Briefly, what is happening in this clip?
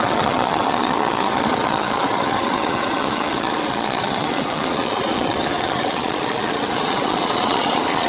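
Scania R370 tractor unit's 370 hp Euro 6 diesel engine idling steadily, with a few short clicks over the top.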